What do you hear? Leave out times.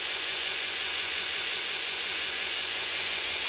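Belt grinder with a 60-grit belt grinding the bevel of a CPM 154 stainless steel knife blank held in a bevel jig: a steady grinding hiss of steel on the abrasive belt.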